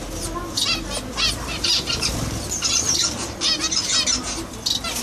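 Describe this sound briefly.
A mixed aviary of small finches and canaries (Gouldian finches, society finches, zebra finches) chirping and calling continuously, with wing flutters.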